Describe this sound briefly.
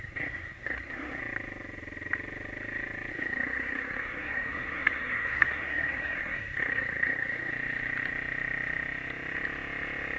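Honda TRX400EX sport quad's single-cylinder four-stroke engine running under way through snow, its pitch rising and falling with the throttle, heard through a helmet-mounted camera.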